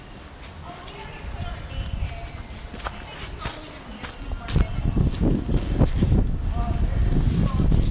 armory square, people talking on street
empire brewery, street talk, tdms11green
31 January 2011, 14:06